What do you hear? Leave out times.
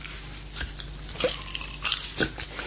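Close-miked mouth sounds of biting and gnawing on a giant unicorn gummy candy, a run of irregular wet clicks and sticky smacks as teeth and tongue work at the hard, rubbery gummy.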